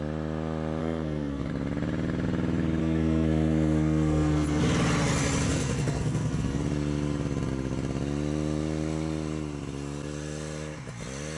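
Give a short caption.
Buran snowmobile engine revving up and down again and again as the machine is worked around through deep snow.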